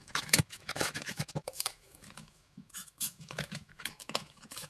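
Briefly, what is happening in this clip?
Paper money and envelopes being handled: scattered light rustles and small clicks.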